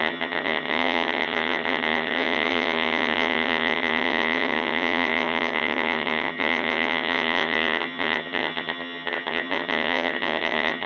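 Light aircraft's piston engine and propeller heard inside the cabin, a steady drone with an even hum and a high whine over it, shortly after takeoff.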